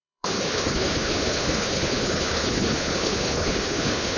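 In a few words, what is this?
river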